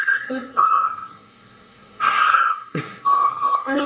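Small tuned hand-held whistles, one per player, blown in turn to play the notes of a tune: a higher toot at the start, a lower one about a second in, a louder, breathier one about two seconds in, and a lower note near the end blown as two short toots.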